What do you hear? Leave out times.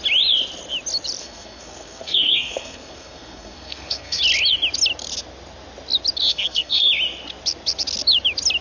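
Small songbirds singing.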